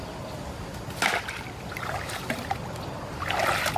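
Shallow water splashing as a fish is shot with a bowfishing arrow and grabbed: one sharp smack of water about a second in, then a short flurry of splashing near the end as the speared fish thrashes and is seized by hand.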